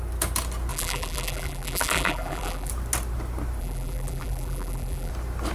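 A few sharp clicks and knocks of the small plastic parts of a Hercules RC helicopter being handled and set down on a countertop during disassembly, the loudest cluster about two seconds in, over a low steady hum.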